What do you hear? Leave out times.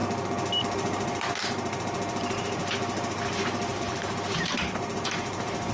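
A steady hum of several held tones, with a handful of sharp clicks and knocks scattered over it.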